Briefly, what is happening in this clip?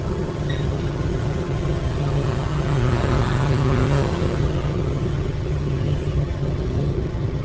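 Steady low hum and rumble of background noise.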